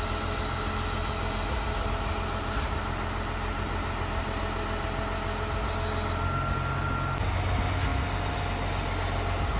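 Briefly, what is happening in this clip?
A 60-ton barge-mounted crane's engine running under load as it lifts a roughly 20,000-pound cabin cruiser in slings.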